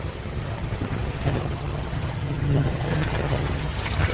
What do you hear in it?
Marseille - NagraVI + QTC50
Sea, Waves, Field-recording